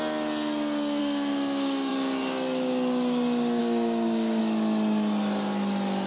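Kawasaki ZX-14R inline-four engine running hard on a motorcycle dyno, its note falling slowly and steadily in pitch as the revs come down at the end of a run.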